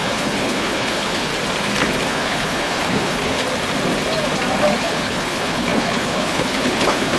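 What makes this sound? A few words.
rain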